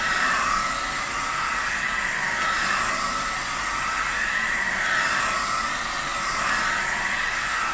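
Hand-held hot-air blower running on a medium fan and heat setting: a steady rushing hiss with a whine whose pitch wavers slowly up and down as it is moved around, drying fresh primer.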